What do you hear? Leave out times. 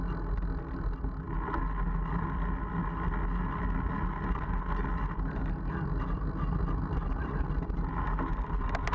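Mongoose Argus fat bike rolling over a dirt track and forest ground, heard through a bike-mounted camera: a steady rumble of tyres and wind on the microphone.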